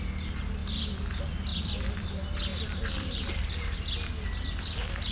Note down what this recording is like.
sonic scape close to the cage, inside peacocks, chickens, duck, steps around and spoken words, free birds